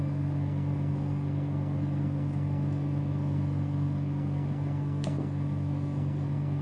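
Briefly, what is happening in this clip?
Cold-room refrigeration unit with its evaporator fans running, a steady low hum.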